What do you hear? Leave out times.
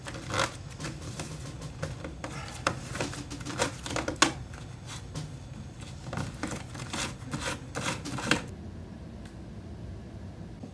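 Heavy rubber gloves being pulled and worked off the hands: an irregular string of sharp rubbery snaps and rustles.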